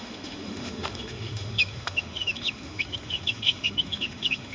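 A flock of young chickens peeping, short high chirps that come thicker and louder from about two seconds in, several a second.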